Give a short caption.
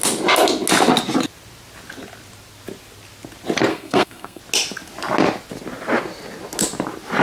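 An 18650 lithium-ion battery pack being broken apart by hand: irregular sharp clicks and snaps as cells and wires are pulled free and handled.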